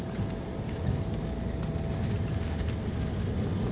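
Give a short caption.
Embraer 190 cabin noise by the wing over its GE CF34-10E engine on final approach.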